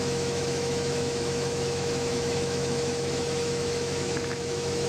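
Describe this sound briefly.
Pagani 2550 plastic granulator running together with the centrifugal blower of its pneumatic take-off system: a steady loud rushing whir with a constant mid-pitched hum.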